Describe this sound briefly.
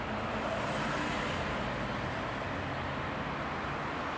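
Steady city street traffic noise.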